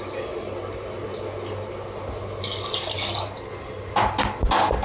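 Coconut milk being poured into a pressure cooker of soaked rice, a liquid pour that grows louder about three seconds in. Near the end come several sharp metal knocks, the loudest sounds.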